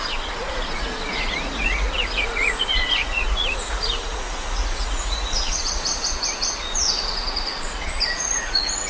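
Forest ambience: small birds chirping in many short calls that rise and fall in pitch, over a low steady background haze.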